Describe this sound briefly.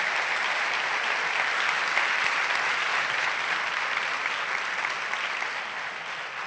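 Audience applauding.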